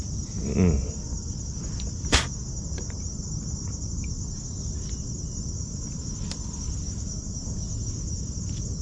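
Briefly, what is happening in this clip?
A steady, high-pitched chorus of insects runs on without a break.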